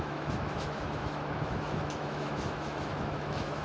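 Plastic wrap rustling and the cabinet of a portable trolley speaker being handled as it is unwrapped, over a steady low hum and room noise.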